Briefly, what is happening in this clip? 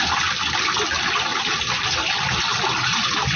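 Water from a stone wall fountain splashing steadily into a small garden pond.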